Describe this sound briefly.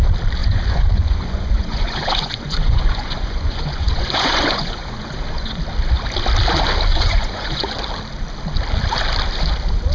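Small sailboat moving slowly through calm water, with water lapping and swishing against the hull in a few brief surges. A low wind rumble on the microphone runs underneath.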